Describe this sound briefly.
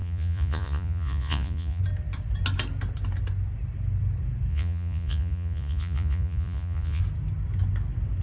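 Insects trilling steadily in a high, even band over a steady low rumble, with a few light clicks as electrical wires are handled and fed through a conduit weatherhead.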